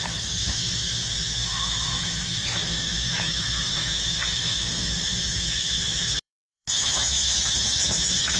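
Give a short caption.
A steady, high-pitched insect chorus.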